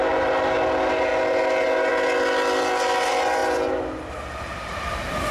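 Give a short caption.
Diesel freight locomotive's multi-chime air horn blowing.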